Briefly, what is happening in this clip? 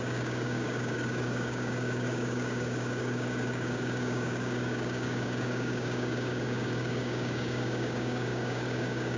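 Floatplane's piston engine and propeller running at a steady, loud drone as the plane lifts off the water and climbs.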